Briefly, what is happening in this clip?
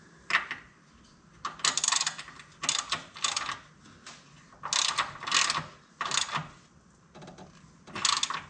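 Hand ratchet wrench clicking as a fastener is turned.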